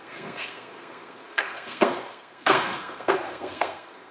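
Metal food cans being set down on a wooden kitchen cabinet shelf: about five knocks and clinks, the loudest around the middle.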